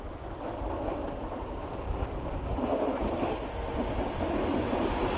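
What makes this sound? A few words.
snowplow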